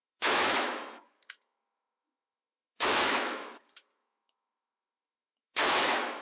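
A Ruger Blackhawk single-action revolver chambered in .30 Carbine fired in an indoor range. Three loud shots come about two and a half seconds apart, each echoing for most of a second and followed by a faint metallic click. A fourth shot comes right at the end.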